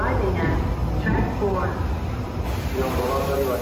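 Kintetsu electric train rolling slowly into the platform with a steady low rumble, while a station PA announcement voice carries over it.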